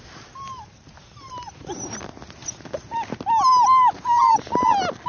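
German Shepherd puppies, about six weeks old, whining and yelping in short, high cries. There are only a few at first, then many in quick succession, sometimes overlapping, from a little past halfway.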